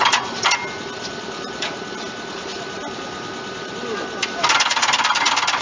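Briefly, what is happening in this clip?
Underfloor control equipment of an Ichibata 3000-series electric train operating.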